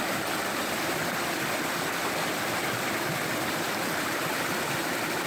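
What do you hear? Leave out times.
Small forest creek swollen by heavy rain, running fast with a steady sound of flowing water.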